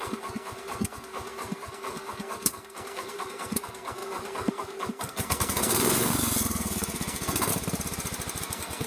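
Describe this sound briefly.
The Sears Suburban garden tractor's swapped-in small engine idles with a steady firing beat.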